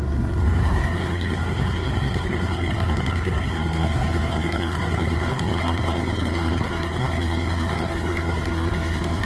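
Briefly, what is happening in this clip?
Mercedes E63 AMG's 5.5-litre M157 biturbo V8.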